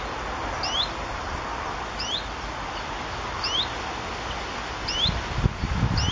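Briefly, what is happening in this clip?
A small songbird calling, a short two-note chirp (a higher note.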